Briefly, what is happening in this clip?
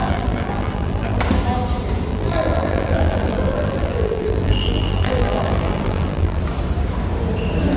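Badminton rackets striking shuttlecocks in irregular rallies across several courts, sharp cracks at uneven intervals mixed with players' footfalls, over continuous chatter echoing in a large sports hall.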